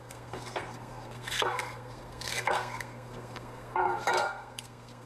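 Chef's knife slicing a red pepper on a wooden cutting board: several knocks of the blade meeting the board, about a second apart, with two close together near the end.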